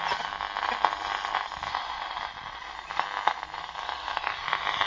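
Roberts R600 portable radio on medium wave giving out a steady hiss of static with scattered crackles and clicks, as the dial is tuned between stations.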